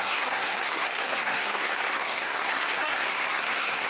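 Studio audience applauding.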